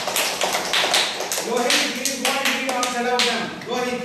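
A group of schoolchildren and their teacher clapping together in a quick run of claps, a round of praise for a correct answer. Voices run over the middle stretch.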